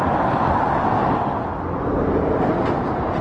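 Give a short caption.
Road traffic passing on a dual carriageway.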